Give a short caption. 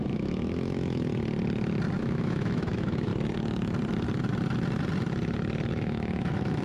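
Racing flat kart engines running hard on a dirt oval, heard from on board one kart among the pack. The engine note falls and rises again several times as the karts lap.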